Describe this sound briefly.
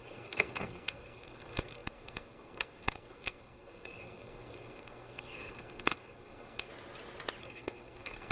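Rubber bands being stretched and let go onto a watermelon that already carries a thick belt of them.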